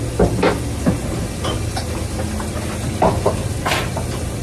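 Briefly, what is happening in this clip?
Salmon croquettes frying in shallow oil in a nonstick pan.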